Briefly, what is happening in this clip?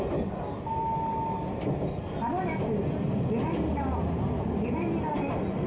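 Kanto Railway Joso Line diesel railcar running, heard from inside the car: the engine's steady drone under the rumble of the wheels on the rails. Voices can be heard in the car over it.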